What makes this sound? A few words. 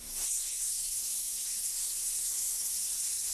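hiss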